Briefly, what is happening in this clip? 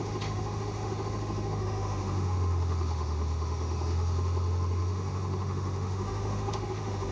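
Diesel engines of a JCB 3DX backhoe loader and an Eicher tractor running steadily side by side, the engine note dropping and rising again a few times as the loader works.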